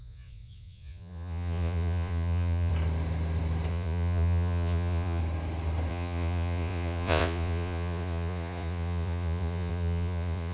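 Compact excavator's diesel engine running steadily as it digs. It comes in about a second in and has a single sharp clank a little past the middle.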